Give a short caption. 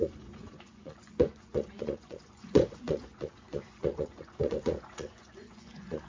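Thick conch stew (ragout) simmering in a pot.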